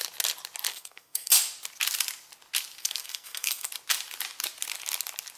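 Thin clear plastic bag crinkling in quick, irregular rustles as it is cut open with scissors and handled, the loudest crackle about one and a half seconds in.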